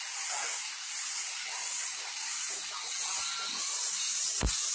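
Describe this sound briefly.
Cicadas in the trees.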